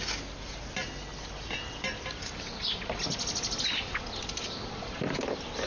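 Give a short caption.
Outdoor ambience of small birds chirping and insects buzzing, with occasional sharp knocks and clicks from hands handling potatoes and a glass baking dish.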